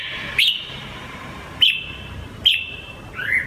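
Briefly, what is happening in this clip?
Red-whiskered bulbul singing: loud, quick phrases of warbled, whistled notes, repeated over and over with short pauses between them.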